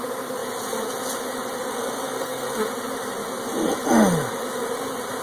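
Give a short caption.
Honey bees buzzing steadily around a hive just stocked with a cutout colony.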